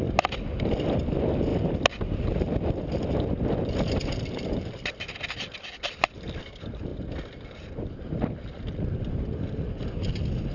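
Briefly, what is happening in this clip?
Wind buffeting a helmet camera's microphone, with a downhill mountain bike's tyres rumbling over a dirt trail and a few sharp knocks from the bike.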